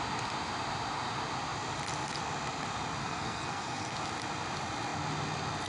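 Steady blowing hiss of a heat gun warming the badge adhesive, with a few faint light clicks from plastic pry tools working behind the emblem.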